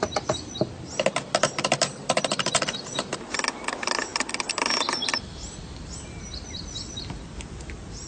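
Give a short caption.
Metal spatula and palette knife scraping across a hard smooth surface as powdered pigment is mixed into wet watercolor paint.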